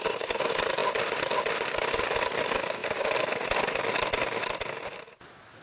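Boston Dynamics Sand Flea wheeled robot driving over asphalt: a steady drive-motor drone with crackling clicks from the wheels on grit. It cuts off sharply about five seconds in, leaving a faint hiss.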